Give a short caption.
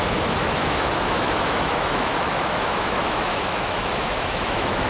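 Surf breaking on a shore: a steady rushing noise that swells and eases slowly.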